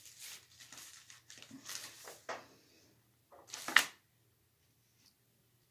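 Handling noise: irregular rustling of paper and the camera being moved, then one loud sharp rustle-bump about four seconds in, close to the microphone. After that only a faint steady low hum.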